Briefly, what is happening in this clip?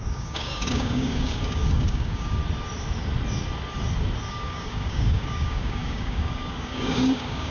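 Exhaust of a 2020 BMW X2 xDrive28i with a 2.0-litre turbocharged four-cylinder engine.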